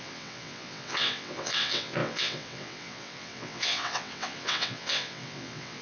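Scattered light clicks and taps, in two short clusters, as a hot glue gun is worked over Ni-Cd AA cells sitting in a plastic battery-pack case.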